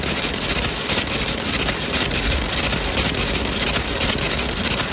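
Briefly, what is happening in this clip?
Fiber laser marking machine cutting through 0.15 mm stainless steel sheet: a steady, fast crackling hiss as the pulsed beam ablates the metal.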